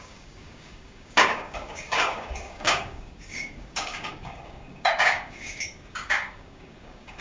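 Cups and dishes clinking as they are handled: a dozen or so irregular light knocks and clinks, each ringing briefly.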